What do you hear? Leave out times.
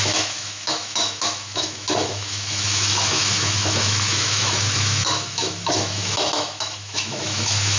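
Metal spatula scraping and knocking against a wok while a pounded chilli, garlic and shallot paste is stir-fried in sizzling oil.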